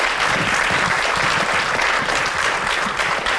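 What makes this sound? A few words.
applause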